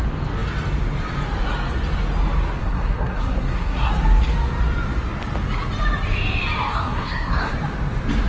Ostviertel, Essen, Deutschland - essen, frida levy school yard
At the school yard of the Frida-Levy school. The sound of the schoool bell and the voices of the pupils entering the school yard.
An der Frida Levy Gesamtschule. Der Klang der Pausenglocke und die Stimmen von Schulkindern auf dem Schulhof.
Projekt - Stadtklang//: Hörorte - topographic field recordings and social ambiences